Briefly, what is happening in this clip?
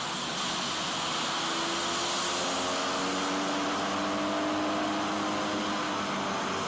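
Twin turboprop engines of a DHC-6 Twin Otter running loudly as it taxis: a turbine whine and propeller roar.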